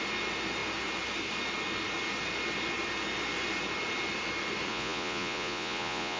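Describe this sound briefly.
Jet truck's turbine engine running steadily at idle.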